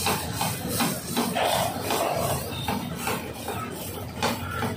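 Thavala vadai batter (a lentil-and-rice fritter) deep-frying in hot oil in a kadai: faint sizzling with small, irregular crackles.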